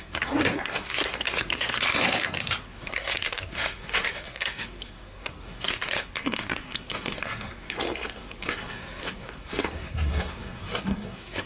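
A wrapper crinkling and rustling as it is handled, in irregular crackles that are densest about one to two seconds in.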